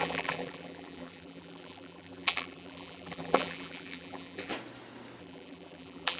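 A cat's paws and a small cracker tapping and clicking on a wooden tabletop as the cat bats the cracker about: about half a dozen sharp, light knocks at uneven intervals, over a faint steady low hum.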